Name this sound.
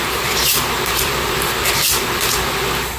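trading cards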